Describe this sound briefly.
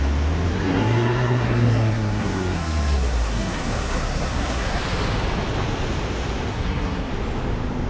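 SUV driving over a rough dirt and gravel road.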